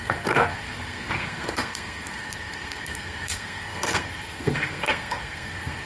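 K'nex plastic pieces clicking faintly as they are handled and pressed together: irregular short clicks and snaps, the strongest at the start and about half a second in.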